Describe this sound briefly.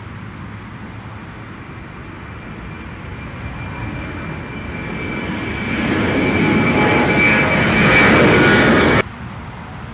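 Twin-engine jet airliner taking off: a steady distant engine rumble that swells to a loud climb-out overhead with a high steady fan whine.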